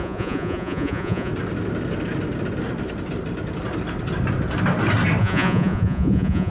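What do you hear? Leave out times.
Double-stack intermodal freight cars rolling slowly past.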